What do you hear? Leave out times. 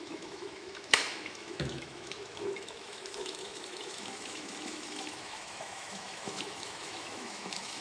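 Tap running into a ceramic washbasin while a sock is rinsed by hand under the stream.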